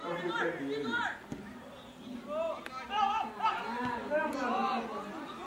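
Indistinct overlapping voices calling and shouting, the chatter of players and onlookers at a football match.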